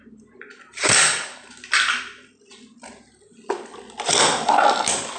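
Plastic Beyblade spinning tops being fitted to their launchers and launched into a homemade cardboard stadium: a sharp click about half a second in and a short rasp after it, then a longer run of clattering and clicks near the end as the tops spin and hit each other and the cardboard.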